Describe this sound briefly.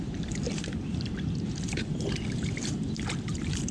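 Hand scooping river water at the bank's edge and splashing it into a bowl of dry oat-and-corn carp bait mix: many small, scattered splashes and drips over a steady low rumble.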